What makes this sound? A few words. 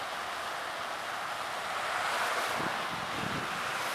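wind noise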